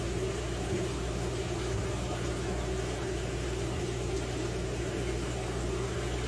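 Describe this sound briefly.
Steady mechanical hum with a soft hiss over it, from aquarium equipment running, unchanging throughout.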